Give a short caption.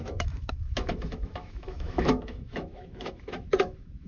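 Water splashing and sloshing in a clear plastic tub as hands handle and let go of goldfish.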